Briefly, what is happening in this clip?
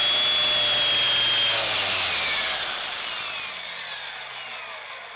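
E-sky Belt CP electric RC helicopter's motor and rotors running with a steady high whine, heard up close from on board.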